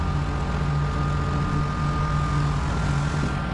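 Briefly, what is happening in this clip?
Dixon zero-turn riding mower's engine running steadily at mowing speed as it cuts tall grass, a constant drone with a faint higher whine above it.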